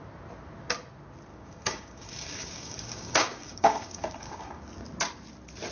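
Katana cutting water-filled plastic bottles: a series of sharp cracks as the blade strikes, with water splashing and spattering in between.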